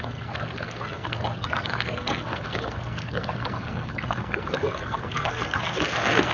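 Wellington boots wading through shallow floodwater over grass, with water sloshing and trickling around them; the splashing grows louder about five and a half seconds in.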